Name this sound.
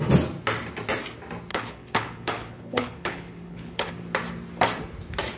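cutlery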